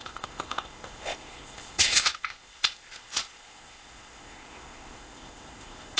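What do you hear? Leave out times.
Steel scriber point scratching and ticking around the rim of a fired brass cartridge case on a steel blank: a run of light ticks.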